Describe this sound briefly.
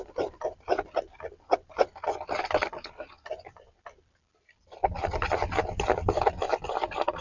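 Wire whisk beating a thin semolina and flour batter in a stainless steel bowl, quick scraping strokes against the metal. It comes in four runs with short pauses between them.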